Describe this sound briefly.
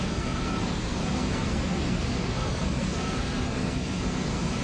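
Air handling units in a chilled-water HVAC plant running steadily: an even mechanical drone with a low hum and a faint high whine over it.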